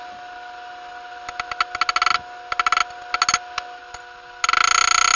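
Hammer tapping a new brake-shaft seal into a Wheel Horse 8-speed transaxle case: short runs of quick, light taps, the loudest a little past halfway, and a denser half-second stretch near the end.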